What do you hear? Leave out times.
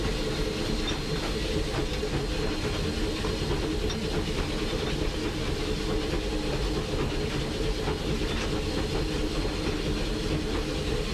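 Steam locomotive under way, heard from inside the cab: a steady rumble and clatter of the engine and the wheels on the rails.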